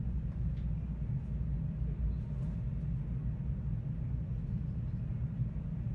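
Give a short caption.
Steady low rumble of a 521 series electric train running, heard from inside the passenger car.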